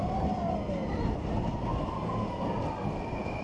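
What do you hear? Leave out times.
Expedition Everest roller coaster train running along its track with a heavy, steady rumble.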